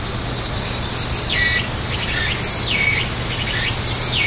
Woody House, 南投縣埔里鎮桃米里 - Bird calls
Bird calls
Binaural recordings
Sony PCM D100+ Soundman OKM II
Nantou County, Taiwan, 26 August 2015, 15:28